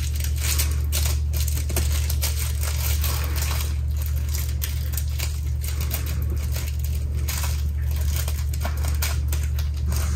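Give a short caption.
Plush crinkle toys rustling and crinkling as young Dalmatian puppies chew and tug at them, with a few brief puppy squeaks and whimpers. A steady low hum runs underneath.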